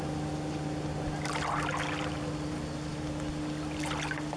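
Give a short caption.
A distant motorboat engine hums steadily and low.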